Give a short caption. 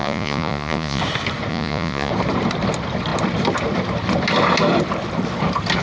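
Water washing and slapping against the hull of a plywood Goat Island skiff under sail, with wind on the microphone and scattered small clicks and knocks from the boat.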